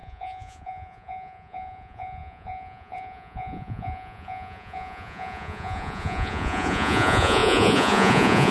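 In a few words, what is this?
level crossing bell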